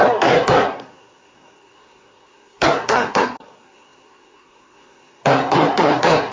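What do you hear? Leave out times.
Wooden mallet striking a bench chisel to chop the waste out between dovetail tails in a wooden board.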